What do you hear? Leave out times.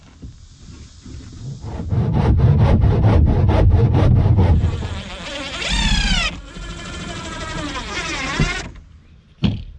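Power tools working wood: a buzzing motor that speeds up and slows down several times, over rapid clattering.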